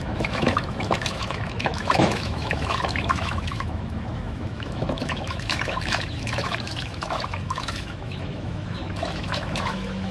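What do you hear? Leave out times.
Vegetables being washed by hand in a large aluminium basin of water: irregular splashing, sloshing and dripping.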